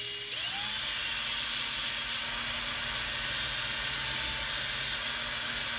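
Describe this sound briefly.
Cordless drill clamped in a vise, spinning a cloth buffing mop loaded with polishing compound against an alloy engine case.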